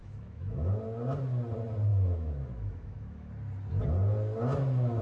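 2017 Honda Civic 2.0L four-cylinder revved twice through a straight-pipe exhaust with the middle resonator removed and a DTM dual-tip muffler. Each rev climbs in pitch and then drops back toward idle.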